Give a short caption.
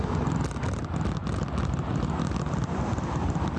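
Steady wind rumble on the microphone of a bicycle-mounted or handheld phone while riding, mixed with cars passing on the road alongside. It stays loud and even, without clear separate events.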